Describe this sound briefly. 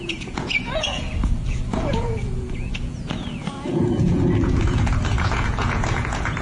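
Tennis ball struck by racquets in a rally on a hard court.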